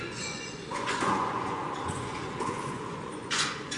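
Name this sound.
handball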